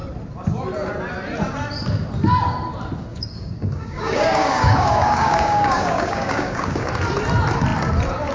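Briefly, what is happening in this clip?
Basketball game on a hardwood gym floor: a basketball dribbled in repeated thumps, sneakers squeaking, and voices of players and spectators over it, echoing in the large hall.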